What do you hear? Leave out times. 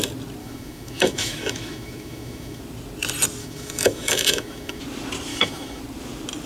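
Kitchen knife slicing small gizzard shad on a cutting board, the blade knocking and clicking on the board in scattered irregular strokes.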